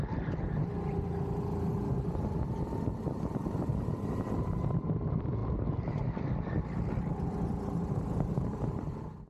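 Go-kart heard from onboard while being driven at speed on a track: its motor runs hard over a steady rush of noise, the motor note shifting a little in pitch as it goes. The sound cuts off abruptly near the end.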